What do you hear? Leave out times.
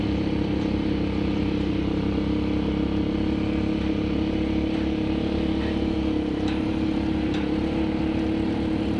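ATV quad-bike engine running steadily under way over a gravel trail, with tyre and wind noise.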